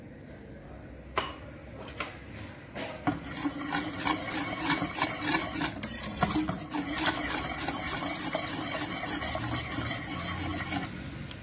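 A spoon stirring harira soup in a pot, scraping quickly and repeatedly against the pot, starting about three seconds in and dying away shortly before the end, after a few light knocks.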